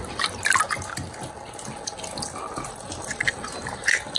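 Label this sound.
water splashing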